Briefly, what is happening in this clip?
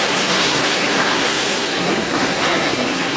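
A steady rushing hiss, with a few light clicks as a stack of plastic milk-strainer discs is handled.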